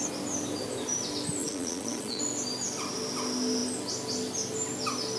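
Small songbirds singing faintly: a busy mix of high, quick chirps, rapid trills and a few held whistles, over a low steady hum.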